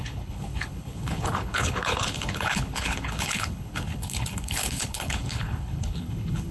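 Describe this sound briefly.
Boiled crawfish being cracked, pulled apart by hand and chewed close to the microphone: clusters of sharp crunches and crackles of shell with short gaps between.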